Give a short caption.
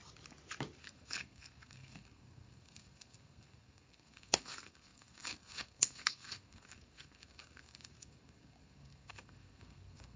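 Hands handling slime ingredients: clicks and crackles from plastic containers and foam beads, and sticky tearing as thick fluffy slime is pulled apart, in several short flurries.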